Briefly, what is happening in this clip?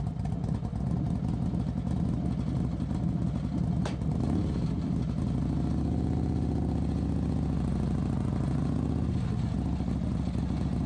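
Motorcycle engine running steadily, its pitch rising and falling a few times as it is revved.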